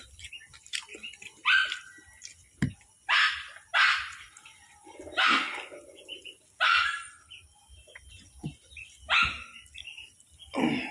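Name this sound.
dog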